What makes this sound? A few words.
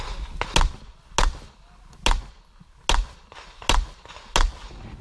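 handgun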